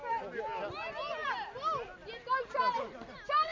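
Several voices shouting and calling over one another at a junior rugby match, with a loud shout near the end.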